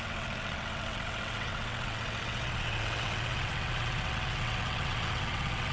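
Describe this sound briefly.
Farm tractor's diesel engine running steadily under load while it tows a laser land leveler, growing slowly louder as it comes closer.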